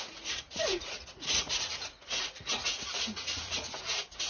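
Trampoline mat and steel springs creaking and swishing under two people bouncing, a rasping sound that swells and fades again and again with the bounces.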